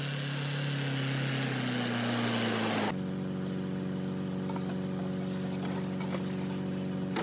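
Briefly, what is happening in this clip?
Belarus tractor's diesel engine running.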